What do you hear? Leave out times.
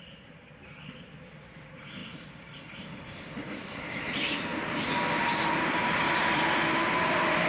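A JR 205 series electric commuter train approaches and runs past close by, its wheels rumbling on the rails with steady whining tones over the noise.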